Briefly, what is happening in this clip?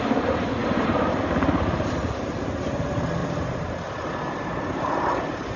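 Helicopter flying over.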